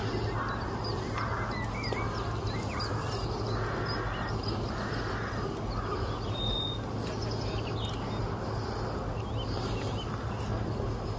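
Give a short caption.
Birds calling.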